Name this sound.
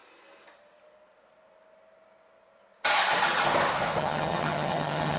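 motorcycle engine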